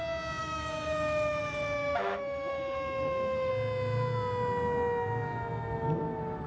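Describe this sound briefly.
Fire truck siren sounding one long, loud wail that slowly falls in pitch.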